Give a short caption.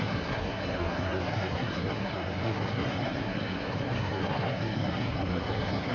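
Freight train of container wagons rolling past, a steady rumble of steel wheels on the rails.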